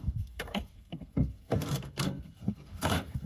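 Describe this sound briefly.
PVC pipe and plastic pipe fittings being handled: an irregular run of clicks, knocks and taps as the plastic parts are turned, fitted together and set down, with a couple of longer rustling scrapes.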